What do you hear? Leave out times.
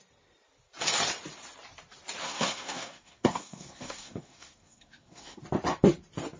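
Packaging being handled: a few short rustling bursts and some sharp clicks of plastic and cardboard as one boxed kit is set down and the next is picked up.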